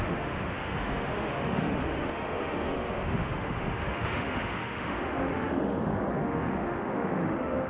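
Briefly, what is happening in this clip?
Loud, steady rush of whitewater rapids around a creek kayak running them.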